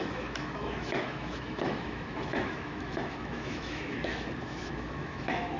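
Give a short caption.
Kitchen knife chopping cucumber on an end-grain wooden cutting board: sharp knocks of the blade hitting the wood at an uneven pace.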